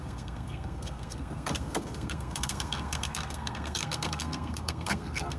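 Plastic dashboard trim strip and its clips being handled and pushed back into place with a plastic pry tool: a run of sharp plastic clicks and knocks, coming thick and fast from about one and a half seconds in.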